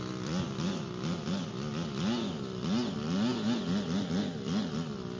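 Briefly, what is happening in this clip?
Gas two-stroke string trimmer cutting grass, its engine note repeatedly dropping and climbing back up as the throttle is let off and squeezed again.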